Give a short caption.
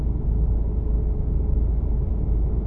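Cabin noise of a Class 444 Siemens Desiro electric train running at speed, heard from inside a passenger coach.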